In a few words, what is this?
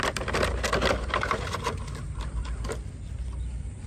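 plastic bottle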